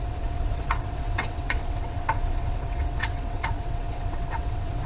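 About six light, irregularly spaced clicks and taps from hand work on a small engine's mounting, over a steady low rumble and a faint steady whine.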